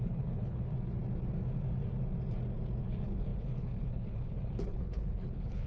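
Steady low rumble of a vehicle driving at highway speed, heard from a dashcam inside the vehicle, with a few faint clicks about four and a half seconds in. The rumble cuts off suddenly just before the end.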